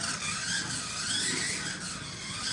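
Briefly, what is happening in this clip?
Kyosho Mini-Z MR-03 radio-controlled car's stock electric motor and gears whining at a high pitch, rising and falling again and again as it speeds up and slows around the track, over a steady hiss.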